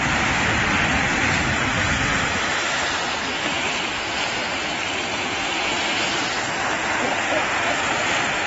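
Fan and Mortar Geysers' vents splashing and steaming, a steady rushing hiss of water and steam: the splashing that comes just before an eruption.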